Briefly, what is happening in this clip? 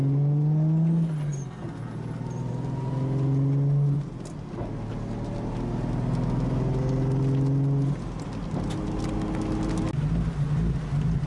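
Nissan Skyline R33's turbocharged RB25DET straight-six, heard from inside the cabin, revving up and down hard through a drift run with the tyres sliding on a wet track.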